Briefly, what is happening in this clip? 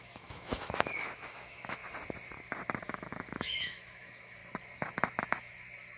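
Steady low hum and a thin high whine from the aquarium's bubbling air supply.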